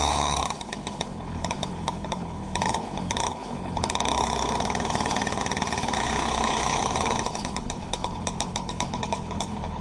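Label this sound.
kart engine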